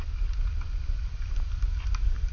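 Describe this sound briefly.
Silver Volvo XC70 estate rolling slowly past close by, heard as a low, fluttering rumble with faint ticks over it.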